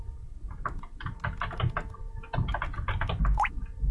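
Computer keyboard being typed on: a quick, uneven run of faint key clicks with brief pauses between groups.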